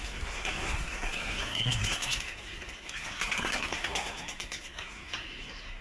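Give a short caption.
Homing pigeons cooing at the loft, with wing flaps as birds take off from the landing board.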